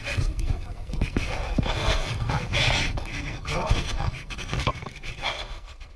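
Crew shifting across a sailing catamaran's trampoline deck as the boat changes tack: rustling, scraping and a few sharp knocks, with wind rumbling on the microphone.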